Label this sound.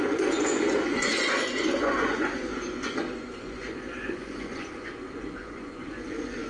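metal clinks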